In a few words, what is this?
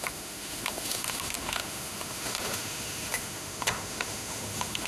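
clicks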